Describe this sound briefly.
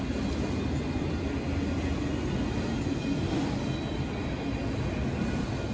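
Freight train of autorack cars rolling past close by.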